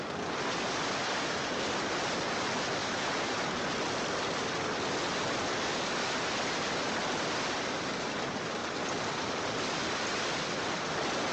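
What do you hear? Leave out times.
Heavy rain and wind of a violent thunderstorm.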